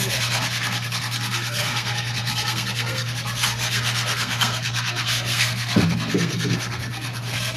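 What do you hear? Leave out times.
Kitchen sponge scrubbing a white shelf with spray cleaner: fast back-and-forth rubbing strokes, broken by a few short pauses, working at grimy stains.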